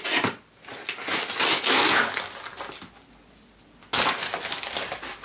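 Rustling and tearing of a small shipping package's wrapping being opened by hand, in a few noisy bursts with a brief lull about two-thirds of the way through, then continued rustling.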